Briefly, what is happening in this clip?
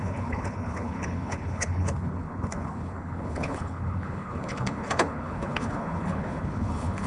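Scattered light metallic clicks and clinks as hands handle the coolant outlet housing on a car engine, over a steady low hum.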